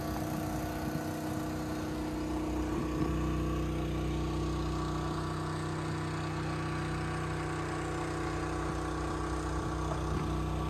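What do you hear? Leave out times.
Yanmar 4JH-45 four-cylinder marine diesel running steadily at a constant speed, a low, even hum with no change in pitch.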